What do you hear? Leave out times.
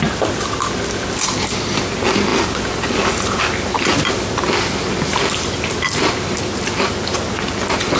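People chewing crackers topped with vegan cheese, a faint scatter of small crisp crunches.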